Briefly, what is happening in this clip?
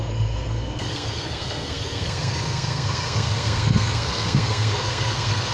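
Food frying and sizzling in a cooking pot as it is stirred, with a few sharp knocks of a spoon against the pot.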